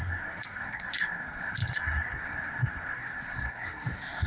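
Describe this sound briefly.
A cat crunching dry kibble: irregular soft crunches and sharp clicks as it chews the pellets, with faint bird chirps in the background.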